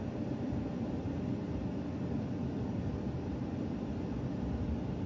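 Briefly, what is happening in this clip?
Steady engine and road noise heard from inside a vehicle's cab while cruising on a highway, a constant low rumble with a faint steady hum above it.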